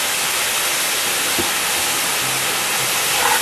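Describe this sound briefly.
Yakisoba noodles frying in a hot pan.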